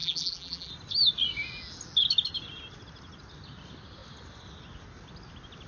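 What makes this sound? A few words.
bird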